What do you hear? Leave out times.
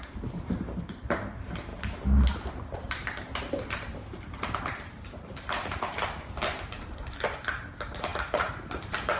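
Husky-type puppies scuffling and playing tug-of-war on a hardwood floor: a running clatter of claws and paws clicking on the wood, with a few short puppy vocal sounds.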